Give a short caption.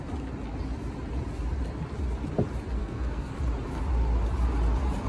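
Road traffic.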